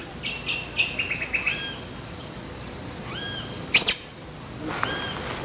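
Birds calling: a quick run of high chirps about half a second in, then a few separate whistled calls spaced out over the following seconds.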